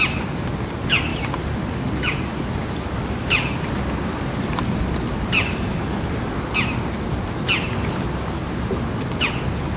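Bull-headed shrike giving its high-pitched territorial call (takanaki): short, sharp calls that each fall quickly in pitch, repeated about once a second, some ten in all.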